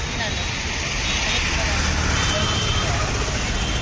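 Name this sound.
traffic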